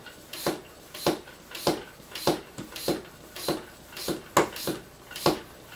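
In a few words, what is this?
floor pump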